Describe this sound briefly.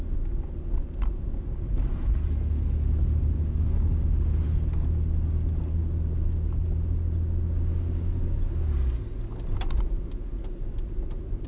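Car interior while driving.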